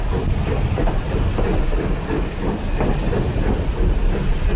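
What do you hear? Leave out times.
Narrow-gauge train running on the rails.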